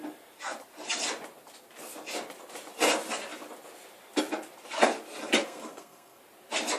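Record 050 combination plane with a beading cutter taking a series of short, quick strokes along a wooden board, each a brief scraping swish of the iron shaving the wood. The bead is being cut down toward its final depth.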